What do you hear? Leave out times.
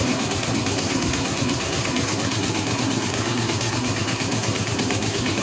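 Richpeace roll-to-roll multi-head quilting embroidery machine running, its row of needle heads stitching together in a rapid, even mechanical clatter.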